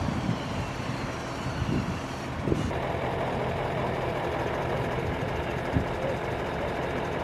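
Fire truck's diesel engine idling steadily, with a few short knocks. The background changes suddenly a little over two seconds in.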